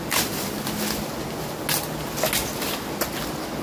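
Woody sapling branches being chopped with a blade: three sharp chops and a fainter fourth, unevenly spaced, over a faint forest hiss.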